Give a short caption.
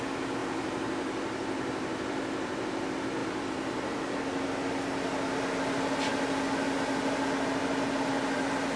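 Steady machinery hum with one strong low tone and a few faint clicks.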